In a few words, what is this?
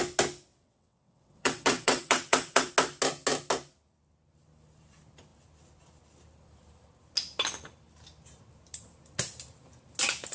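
hammer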